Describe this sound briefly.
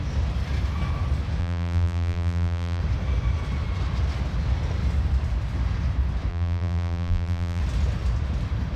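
Freight train of covered hopper cars rolling slowly past: a steady low rumble of steel wheels on rail.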